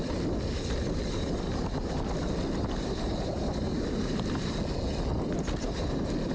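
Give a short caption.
Mountain bike descending a dirt trail: wind rushing over the microphone and tyres rolling on dirt, with the bike's chain and parts rattling over bumps.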